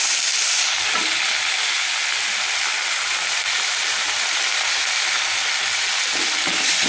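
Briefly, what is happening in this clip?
Tomatoes, shallots and garlic sizzling in oil in a metal kadai.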